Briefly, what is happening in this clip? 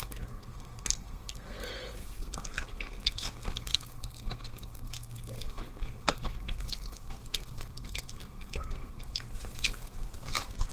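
Cooked crayfish shells cracking and crackling as they are peeled apart by hand, in many short sharp snaps, with chewing in between.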